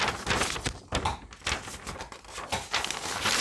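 Paper sewing-pattern instruction sheet rustling and crackling in irregular bursts as it is picked up and handled.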